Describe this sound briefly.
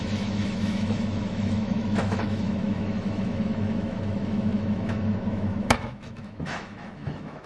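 Liver pieces sizzling in a stainless steel frying pan, with a steady low hum under the sizzle.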